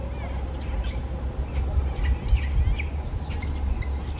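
Several birds calling in short chirps and quick whistled glides, one after another, over a steady low rumble.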